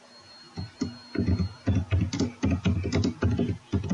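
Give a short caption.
Typing on a computer keyboard: quick runs of keystrokes in bursts with short pauses.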